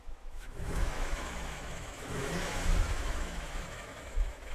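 Dodge Stealth's 3.0 V6 running while the starter grinds harshly on the flywheel, a loud grinding that starts suddenly about half a second in and stops just before the end, with the engine's pitch rising and falling under it. It is the sign of a faulty starter that engages when it shouldn't.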